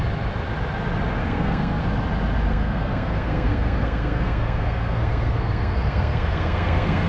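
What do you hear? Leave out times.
MAN Lion's City GL articulated diesel city bus running, heard from outside, with a heavy low engine rumble that swells and eases.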